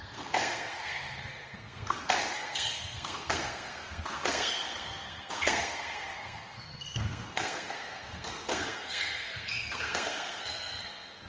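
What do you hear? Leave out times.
Squash rally.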